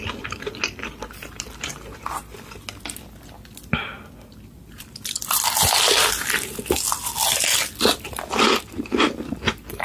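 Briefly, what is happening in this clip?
Close-miked eating: crunchy bites into crisp fried chicken coating and wet chewing, a steady run of small crackling crunches.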